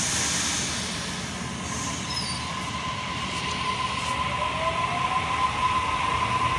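A Sydney Trains double-deck electric train moving off along the platform: a steady rumble with a steady high whine over it, and a second tone that rises in pitch about two and a half to four and a half seconds in as the train gathers speed.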